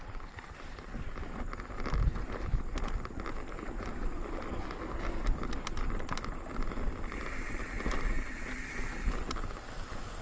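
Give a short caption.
Mountain bike rolling along a dirt singletrack: steady tyre noise with scattered clicks and rattles from the bike.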